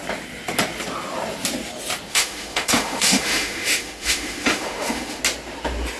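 Scattered sharp clicks and light knocks from cooking at a wood-fired stove, coming irregularly, with the loudest about three seconds in.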